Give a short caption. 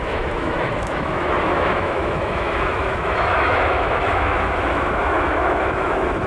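Jet engines of a Boeing 747-8 freighter (four GE GEnx engines) during landing and rollout.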